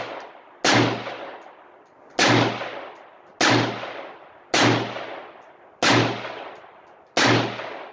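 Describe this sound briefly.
Springfield Saint Victor AR-15 rifle, fitted with a muzzle brake, firing 5.56 M193 rounds semi-automatically.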